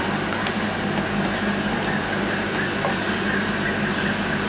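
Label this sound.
cricket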